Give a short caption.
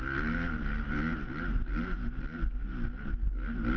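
Dirt bike engine running under way, its pitch rising and falling constantly as the throttle is worked.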